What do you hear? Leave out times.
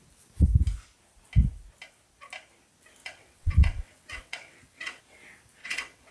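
Sheet-metal fender panel being worked back and forth through an English wheel, giving scattered light ticks and clicks. Three dull thumps stand out.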